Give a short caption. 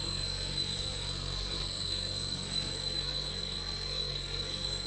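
Intolerable noise of the kind used in torture, played back through the hall's sound system: a steady, harsh drone with a high piercing whine over a low rumble.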